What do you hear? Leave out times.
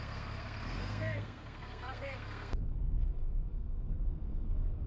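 A motorhome's engine runs steadily close by.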